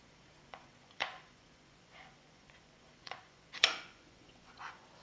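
Five or so small, sharp clicks and taps: a metal prying tool catching against the iPad mini 2's frame and LCD edge as the screen is eased up. The loudest click comes about two-thirds of the way through.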